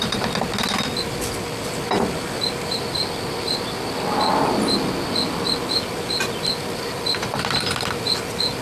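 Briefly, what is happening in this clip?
Small metal tools clicking, tapping and scraping against the patterns and the aluminum flask as the split pattern halves are rapped loose and drawn from the sand mold, in scattered bursts with one sharp knock.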